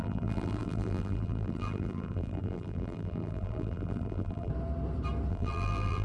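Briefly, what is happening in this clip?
Steady road and engine rumble of a car driving through city traffic.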